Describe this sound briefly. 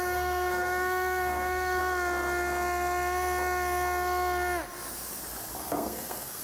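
Air-powered random orbital sander running with a steady high whine while dry-sanding car clearcoat with a P1500 finishing disc.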